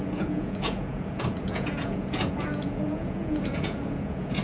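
Computer mouse clicking: a series of short, sharp clicks at irregular intervals over a low steady hum.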